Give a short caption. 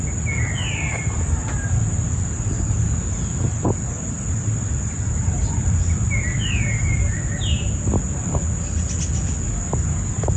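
Evening outdoor ambience: a steady high-pitched insect drone over a low background rumble.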